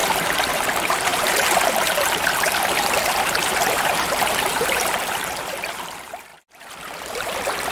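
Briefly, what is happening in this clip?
Underwater ambience of steady rushing, trickling water with fine crackle.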